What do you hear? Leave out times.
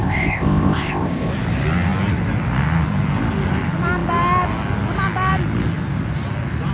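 Many motocross dirt bikes racing on the track together, their engines revving and buzzing over one another.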